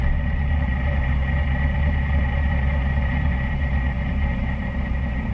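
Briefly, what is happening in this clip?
Motorcycle engine running steadily at low road speed, a constant low hum with no change in pitch.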